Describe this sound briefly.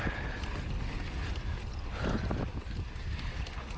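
Mountain bike ridden over a dry dirt track: wind rumble on the microphone and tyre noise on dirt.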